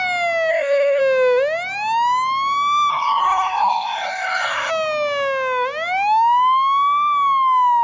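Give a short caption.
Fire engine siren on wail.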